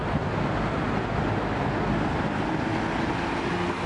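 Steady city street traffic noise: vehicle engines running and cars passing close by.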